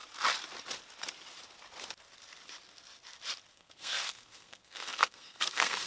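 A knife cutting into a banana plant's fleshy trunk and its layered sheaths being split and peeled apart, giving a series of short, crisp tearing and crunching sounds, the loudest near the end.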